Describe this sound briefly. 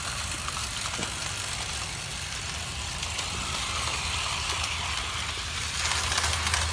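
Large-scale garden model train running on outdoor track: a steady low motor hum under a hiss of wheels on rail.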